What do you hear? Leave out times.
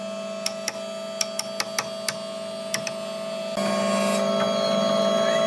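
Wooden mallet striking a steel chisel as it chops a mortise in hardwood: a quick, uneven run of sharp knocks.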